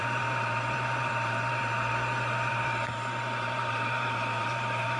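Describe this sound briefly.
Hot air rework station blowing steadily, a constant whine in its airflow over a low hum, as it reflows the solder under a replacement inductor on a laptop logic board.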